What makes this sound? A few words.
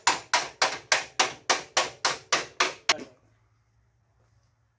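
angle grinder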